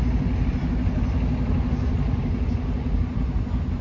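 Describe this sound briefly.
Steady low rumble of road traffic on a busy city street.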